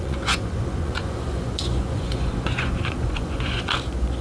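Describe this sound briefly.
Scattered small clicks and taps of a plastic phone case and its magnetic card wallet being handled.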